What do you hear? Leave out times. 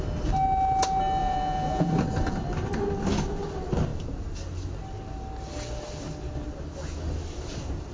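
SGP E1 tram running along its track: a steady low rumble of wheels on rails.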